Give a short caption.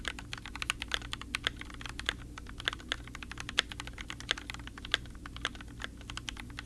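Steady, continuous typing on a Polygon 65% custom mechanical keyboard with lubed Durock stabilizers, switches lubed with 205g0 and GMK keycaps: a dense run of keystroke clacks with no pauses.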